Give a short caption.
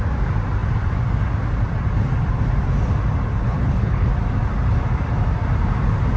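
Steady road and wind noise of a car driving at highway speed, heard loud from inside the cabin, with a deep rumble.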